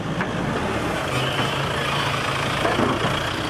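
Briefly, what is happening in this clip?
Heavy container truck's diesel engine running amid yard noise.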